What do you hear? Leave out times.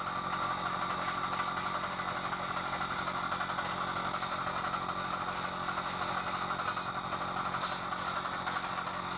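A machine's motor running steadily, a constant loud hum.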